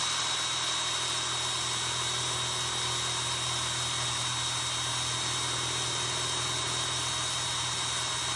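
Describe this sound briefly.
Power drill with a TCT bit boring into the brass plug of an Ultion 3-star euro cylinder near the shear line, running steadily with a high whine.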